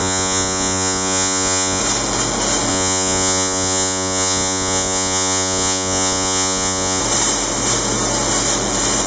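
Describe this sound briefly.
Automated welding station at work on a row of clamped steel parts: a steady hiss over a low hum.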